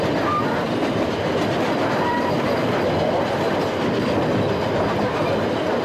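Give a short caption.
A narrow-gauge steam train running, heard from aboard an open-sided carriage: a loud, steady rumble and clatter of the carriage wheels on the rails.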